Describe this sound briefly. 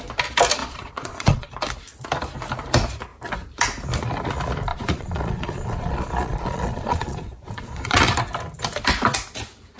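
Hand-cranked Stampin' Cut & Emboss machine in use: plastic plates and an embossing folder clicking and knocking as they are handled and fed in.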